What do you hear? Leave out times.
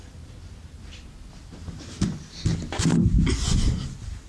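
Handling noise of the recording phone being picked up.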